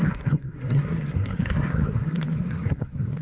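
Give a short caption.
Muffled underwater sound from a snorkeler's camera: a low water rumble with scattered clicks.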